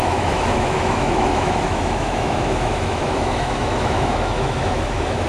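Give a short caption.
London Underground Victoria line train running through its tunnel, heard from inside the carriage: a steady loud rumble of wheels on rail.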